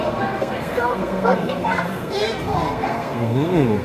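Background chatter of children's and other visitors' voices, with no distinct words.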